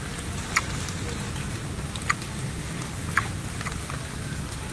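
Scattered sharp crunches and clicks of biting and chewing roasted baby crocodile, the clearest about a half, two and three seconds in, over a steady low rumble.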